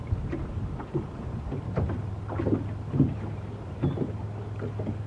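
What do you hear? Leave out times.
Small river waves slapping irregularly against the hull of a small anchored jon boat, over a steady low hum.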